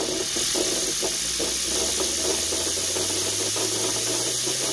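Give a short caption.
Compressed air blasting steadily on two meshed MDF wooden gears, after a few short opening bursts.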